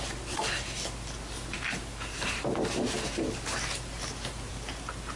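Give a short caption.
Stiff double-weight fiber-based photographic prints being lifted and slid off a stack one after another: irregular paper swishes and light flicks and taps as each print is handled.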